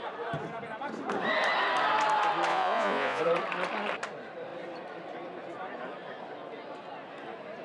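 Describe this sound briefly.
Live pitch-side sound of an amateur football match: players and spectators shouting and calling over a steady outdoor background.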